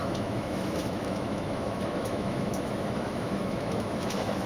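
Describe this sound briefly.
Keihan limited express electric train running on the line, heard from the driver's cab. A steady rumble of wheels on rail, with occasional light clicks over the track.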